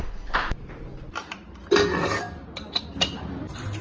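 Footsteps on stone stairs, then kitchen clatter: a sharp clank of steel cookware with a brief ring about two seconds in, followed by a few lighter clicks.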